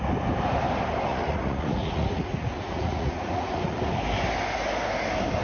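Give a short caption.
GWR High Speed Train (diesel power car with Mark 3 coaches) passing close by.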